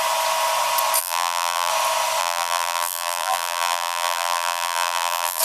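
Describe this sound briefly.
Hands working foam board on a cutting mat.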